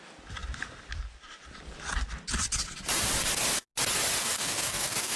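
Loud, even TV-static hiss from a video-glitch transition effect. It starts about two and a half seconds in and drops out for an instant about a second later. Before it there is quieter low rumbling with a few knocks.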